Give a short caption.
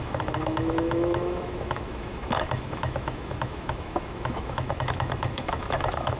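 Honeybees buzzing around an opened hive, a few flying close past with a rising and falling pitch, over a dense crackle of small clicks. Four sharp knocks come at intervals as wooden hive covers are taken off and set down.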